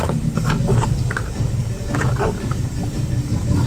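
Small cardboard box handled by hand, its lid flaps moved: faint scattered taps and rustles over a low room hum.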